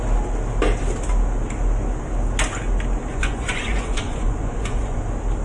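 Metal skimmer clinking and scraping against a stainless steel pot while boiled dried shark's fin is lifted and turned in the water: a few sharp clinks, over a steady low hum.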